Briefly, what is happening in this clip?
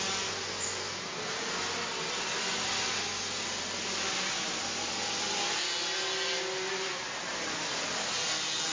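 Several two-stroke pocket bike (minimoto) engines racing at once, their pitch rising and falling as they accelerate and ease off.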